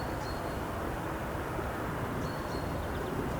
bergwerk ost, parkplatz - bergwerk ost, hamm (westf), parkplatz
bergwerk ost, hamm, parkplatz
January 2010